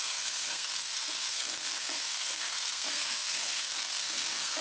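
Crushed ginger and garlic sizzling steadily in hot mustard oil with cumin, mustard and fennel seeds while a spatula stirs and scrapes them around the pan.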